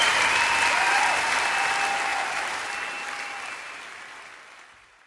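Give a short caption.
Concert audience applauding and cheering.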